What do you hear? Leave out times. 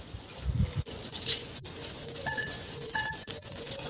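Kebabs sizzling over a charcoal grill with a steady hiss, while metal tongs click and clink against the grill grate and an enamel bowl as the kebabs are lifted off.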